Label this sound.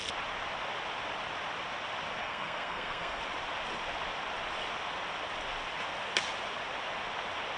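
dry branch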